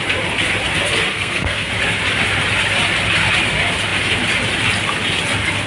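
Steady outdoor background hiss, with a single sharp click about one and a half seconds in.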